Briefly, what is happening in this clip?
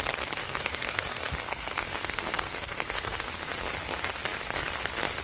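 Steady rain falling, a dense patter of drops hitting surfaces.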